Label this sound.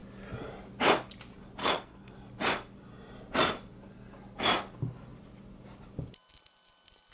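breath; plastic parts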